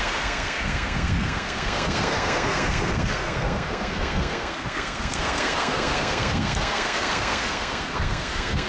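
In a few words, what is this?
wind noise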